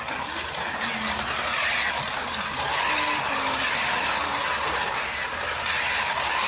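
1:43-scale slot cars running laps on a plastic slot-racing track: their small electric motors whirr and the cars rattle along the track in a steady, continuous racket.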